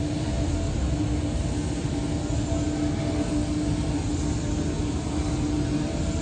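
Loud, steady low rumbling drone with a hum that pulses on and off about once a second, played through the sound system of an immersive light-and-sound installation.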